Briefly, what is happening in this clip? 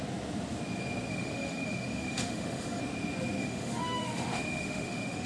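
KRL Commuter Line electric train running slowly into a station.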